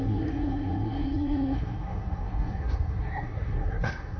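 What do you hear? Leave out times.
A reverse-bungee slingshot ride launching.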